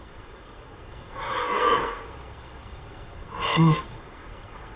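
A young male voice exhaling a long breathy sigh, then a short, louder voiced huff about two seconds later.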